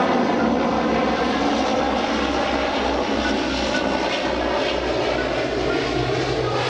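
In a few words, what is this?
turboprop airliner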